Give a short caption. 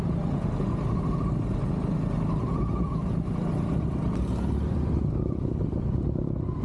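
Kawasaki Versys 650's parallel-twin engine running steadily, a continuous low sound without revving.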